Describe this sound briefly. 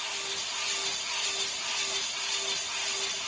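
EGO 56V cordless leaf blower running at full power: a steady whine over a rush of air, pulsing regularly as the chair it is strapped to spins.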